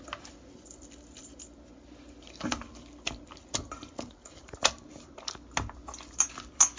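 Hands rubbing and turning raw filet mignon steaks in a wet marinade in a stainless steel bowl: irregular wet squishing and slapping with sharp taps of the meat against the metal, loudest and busiest near the end.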